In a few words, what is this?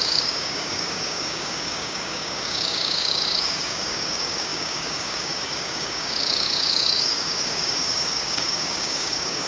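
insect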